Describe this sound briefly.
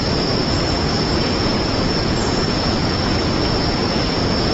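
Rainforest insect drone: a cicada holding one steady high-pitched note, over a low rumble of wind on the microphone.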